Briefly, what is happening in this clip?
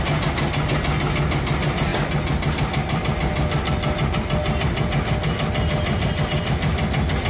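Motor-driven 9-inch tobacco (khaini) cutting machine running steadily, its blade chopping dry tobacco leaves in a fast, even rhythm.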